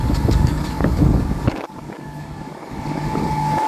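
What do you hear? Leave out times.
Heavy engine running steadily, with wind buffeting the microphone.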